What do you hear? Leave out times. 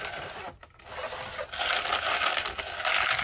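LECA expanded clay pebbles poured from a pot into a planter around a plant's roots: a dry rattling clatter in two pours.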